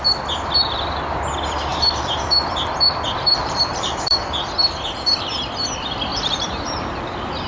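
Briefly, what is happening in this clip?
A diesel multiple-unit passenger train crossing a bridge.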